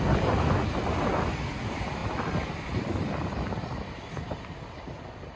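Meitetsu electric train running along an elevated concrete viaduct, its rumble fading as it moves away, with some wind buffeting the microphone.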